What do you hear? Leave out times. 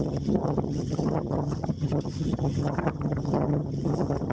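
Wind buffeting the microphone in uneven gusts, mixed with the swish and rustle of tall dry prairie grass brushing past as someone walks through it.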